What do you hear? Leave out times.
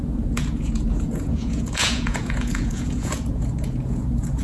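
The wrapping of an Apple AirPods Pro retail box being torn open by hand. Scattered crinkling runs throughout.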